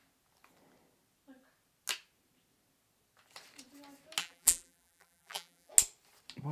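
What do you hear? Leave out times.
Sharp plastic clicks and snaps from a cordless drill being handled and fiddled with as someone tries to unlock it. There are about fifteen separate clicks at irregular intervals, a few of them longer rasping snaps.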